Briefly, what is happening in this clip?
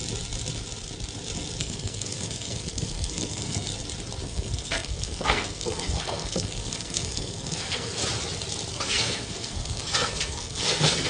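Wood fire crackling in a traditional firebox (agungi) being stoked to heat the ondol room floor, with scattered knocks and scrapes of sticks being pushed in and rearranged.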